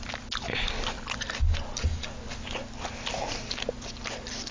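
Close-miked chewing and biting of sauce-coated fried chicken: scattered small wet clicks and crunches, with a soft low thump about one and a half seconds in.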